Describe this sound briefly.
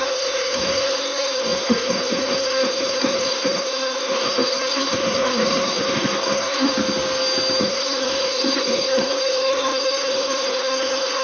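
Mandine electric hand mixer running steadily, its beaters whisking egg whites in a stainless steel bowl as hot sugar syrup goes in for an Italian meringue. The motor gives a steady whine throughout.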